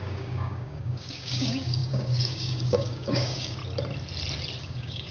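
Liquid poured from a jug onto glutinous rice in an aluminium wok, splashing and trickling as it fills over the rice; the pour starts about half a second in.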